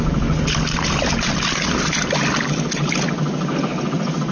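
Hands digging into a waterlogged mud crab burrow: wet mud and water squelching and splashing in a run of short sloshes, thickest through the middle of the stretch.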